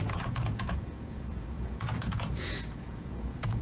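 Typing on a computer keyboard: a quick run of keystrokes at the start, a few more about two seconds in, and a single key press near the end.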